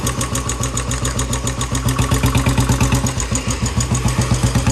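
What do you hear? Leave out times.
Royal Enfield Bullet motorcycle's single-cylinder engine running with a fast, even exhaust pulse as it is ridden.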